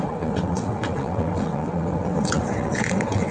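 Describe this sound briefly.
A person eating with her hands: chewing, with scattered sharp mouth clicks and smacks and the small sounds of fingers picking at fried chicken and vegetables on a plate, over a steady low room hum.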